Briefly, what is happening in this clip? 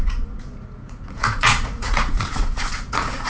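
Foil trading-card pack wrappers crinkling and tearing as packs are handled and ripped open, with irregular sharp rustles and clicks of cardboard and cards being moved.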